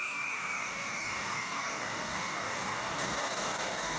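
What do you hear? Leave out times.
Small 50 mm model jet turbine running: a high whine over a steady rushing hiss.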